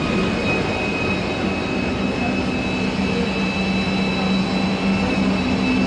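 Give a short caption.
Voith DIWA 864.3 automatic gearbox of a 2007 MAN Lion's Classic city bus whining under the hum of its MAN E2876 CNG engine, heard from inside the passenger cabin.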